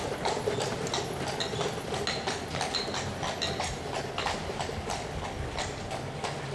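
Horse hooves clip-clopping on cobblestones, two or three strikes a second, with a horse-drawn carriage rattling along behind. The hoofbeats grow fainter near the end.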